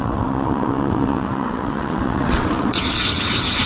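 Fly reel's click-and-pawl ratchet buzzing loudly for about a second near the end as fly line is pulled off it.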